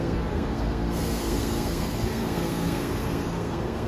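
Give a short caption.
New York City Subway B train standing at the platform.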